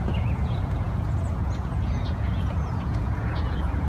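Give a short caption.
A flock of American robins calling: many short, thin, high calls scattered and overlapping throughout, over a steady low rumble.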